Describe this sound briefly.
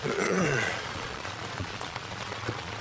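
Steady hiss of rain falling on and around a pontoon boat, with a low steady hum underneath.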